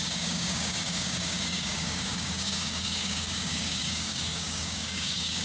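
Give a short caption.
Jet airliner engines at close range.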